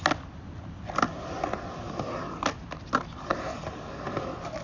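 Skateboard wheels rolling over concrete, with several sharp clacks of the board hitting the ground.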